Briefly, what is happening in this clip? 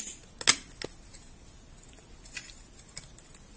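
Handling noise from fitting a security alarm control panel onto its plastic wall back plate: scattered sharp plastic clicks and a few short scrapes.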